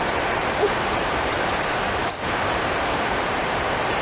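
One short, high, clear whistle about halfway through, held on a single pitch for under half a second, over a steady outdoor hiss.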